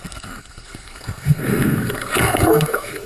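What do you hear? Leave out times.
Water gurgling and sloshing close to the microphone, broken by irregular knocks and splashes.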